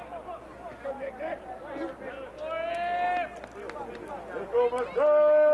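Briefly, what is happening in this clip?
Soccer players shouting to each other on the field during a stoppage, with faint chatter in the background.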